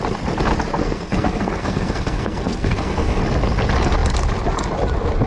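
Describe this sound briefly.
Mountain bike ridden over a rough dirt trail, recorded on the bike: wind buffets the microphone while the tyres run over dirt and stones and the bike rattles and knocks over the bumps.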